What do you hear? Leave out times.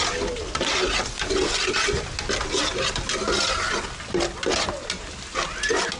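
Spoon stirring and scraping in a cooking pot, with repeated quick clinks against the metal.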